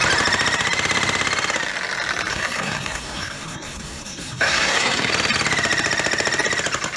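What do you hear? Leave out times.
Harbor Freight Hercules 15-amp electric breaker hammer pounding in four bursts of rapid blows over a high motor whine. The last burst runs longest, and there is quieter clatter between the bursts.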